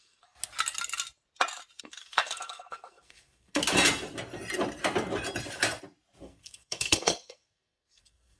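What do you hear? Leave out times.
Light metal clinks and rattles of a sheet-metal patch piece and tools being handled.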